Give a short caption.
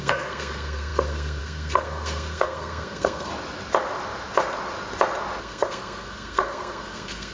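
Chef's knife cutting a yellow vegetable into fine julienne strips on a plastic cutting board.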